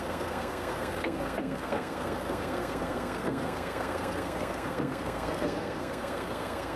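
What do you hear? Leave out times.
Engine of a Bucyrus-Erie 15-B cable backhoe running steadily.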